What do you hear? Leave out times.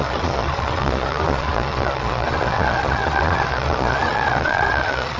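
Vehicle on the move along a road: engine and road noise under a heavy, gusting wind rumble on the microphone.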